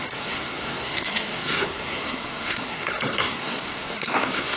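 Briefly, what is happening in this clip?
Light, scattered clicks and taps of hands handling ESC wires against a carbon-fibre hexacopter frame and its distribution plate, about ten small ticks at irregular intervals.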